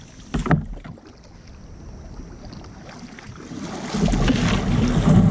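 Kayak paddle strokes splashing in shallow river water, with a sharp knock about half a second in. From about four seconds in, a louder rough rush of water and hull noise builds as the kayak is driven into the shallows.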